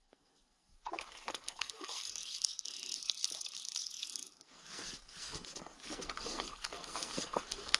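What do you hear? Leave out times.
A hooked trout splashing at the surface of shallow lake water as it is played in close and netted.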